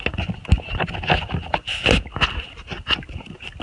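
Irregular clicks and knocks of a phone being handled and screwed onto an adapter on a paddle, the fumbling right at the phone's microphone; the loudest knock comes about two seconds in.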